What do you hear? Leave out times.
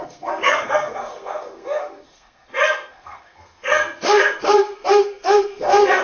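Dog barking in short, repeated barks after a quiet start broken by a single click.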